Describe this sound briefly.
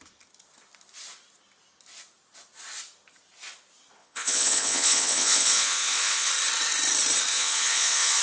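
Corded electric demolition hammer chiselling into a concrete floor, running in long loud stretches with a few brief pauses.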